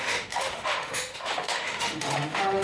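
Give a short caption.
Wooden pit handloom being worked.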